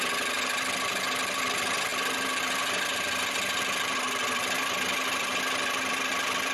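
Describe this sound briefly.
Proxxon scroll saw running steadily, its reciprocating blade cutting a curve in a hardwood board.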